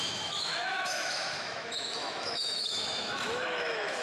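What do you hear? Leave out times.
Live basketball game sound in a gymnasium: a ball bouncing on the hardwood court amid indistinct players' voices, echoing in the large hall.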